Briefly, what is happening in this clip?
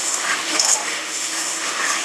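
Wooden spoon stirring a thick, sticky mix of granola and flaked coconut in melted coconut oil, cocoa and honey in a stainless steel pot: a wet, uneven scraping with many small clicks of the spoon against the pot.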